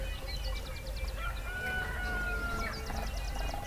Harmony farm, Choma, Zambia - early morning work in the fields
morning birds and voices of people working in the fields somewhere out there....
Southern Province, Zambia, 6 September 2018